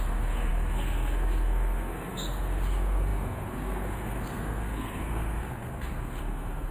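Outdoor background: a low rumble that swells and eases, with a few faint, short bird chirps, the clearest about two seconds in.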